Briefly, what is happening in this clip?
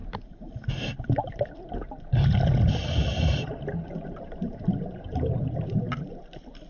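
Scuba regulator breathing picked up underwater by the GoPro.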